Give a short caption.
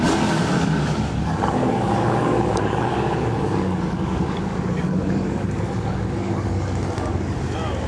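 A supercharged Chevrolet Camaro V8 running at a steady idle.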